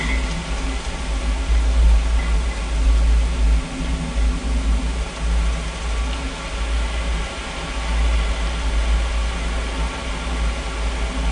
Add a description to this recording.
small microphones placed in vertical metallic tube. play of wind and resonances